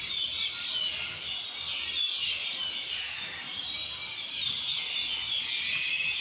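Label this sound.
birds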